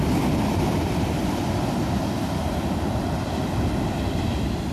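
Wind buffeting the microphone over the wash of beach surf: a steady low rumble.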